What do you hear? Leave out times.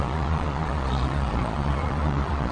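Parked fire trucks' diesel engines idling: a steady low rumble.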